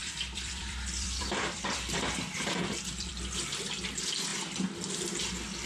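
Kitchen tap running into a stainless steel sink while hands rinse bleached fish jaws under the stream, with a few sharper splashes between about one and a half and three seconds in.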